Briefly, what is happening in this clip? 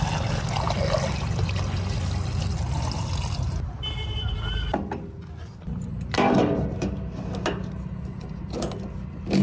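Oil pouring from a can through a plastic funnel into a JCB backhoe loader's tank, a steady splashing trickle over a low hum.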